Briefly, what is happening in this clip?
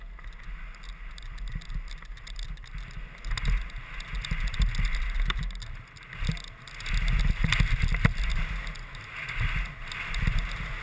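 Mountain bike ridden fast down a dirt trail: wind buffeting the mounted camera's microphone in a heavy rumble, tyres hissing over the loose dirt, and the bike knocking sharply over bumps several times.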